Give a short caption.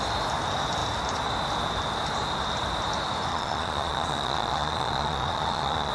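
Steady outdoor background hiss with a constant high-pitched insect drone. The pipe hit itself makes no distinct sound.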